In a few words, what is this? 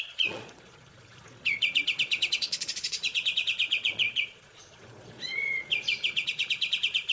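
songbird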